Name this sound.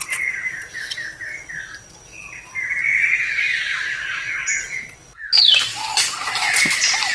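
pouring water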